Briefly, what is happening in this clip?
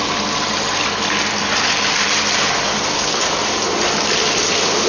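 Liquid gushing from the bottom outlet of a stainless steel cheese vat into a cloth draining sack, spilling and splashing across the floor: the vat being emptied to drain the curd for fresh cheese.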